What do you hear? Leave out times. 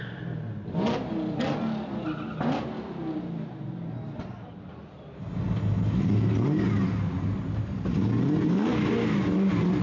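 Hard-revved BMW E30 engine, its pitch climbing and falling over and over as the car pulls away, with sharp pops between the revs.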